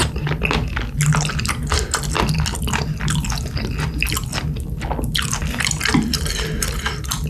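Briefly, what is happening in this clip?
A person chewing and biting food close to the microphone, with many small irregular wet clicks and crunches.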